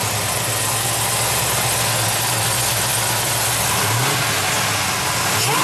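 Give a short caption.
Supercharged GM LSA V8 in a 1973 Oldsmobile 442 restomod starting up. After a few faint clicks.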